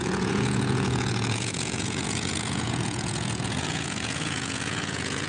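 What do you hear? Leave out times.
Several monster truck engines running loud, idling and revving as the trucks drive slowly around a dirt arena, their pitch rising and falling.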